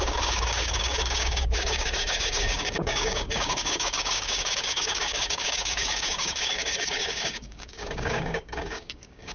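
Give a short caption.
Sandpaper scraping over a wooden sickle handle held in a vise, smoothing the wood.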